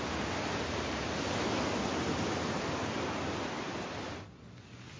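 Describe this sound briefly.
Sea surf.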